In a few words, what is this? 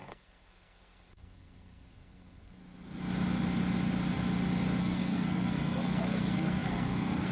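hum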